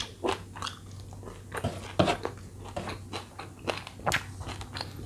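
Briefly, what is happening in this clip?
A person chewing and biting crunchy food in irregular crisp crunches.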